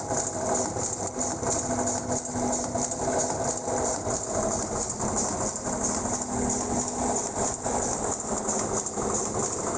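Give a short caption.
Automatic spice-powder pouch packing machine running at a steady 90 packs a minute. Its pneumatic sealing jaws and auger filler make a continuous fast mechanical clatter over a steady motor hum.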